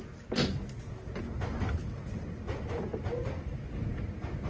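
Toyohashi Railway Atsumi Line electric train rolling slowly over depot track, heard from inside the cab: a low running rumble with clicks and knocks from the wheels crossing rail joints and points. The sharpest knock comes about half a second in.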